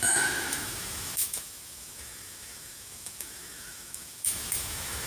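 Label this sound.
lock pick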